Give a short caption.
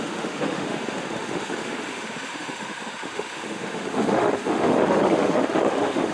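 John Deere farm tractor's diesel engine running under load while pulling a plough through stubble, swelling louder for two long stretches and easing off in between.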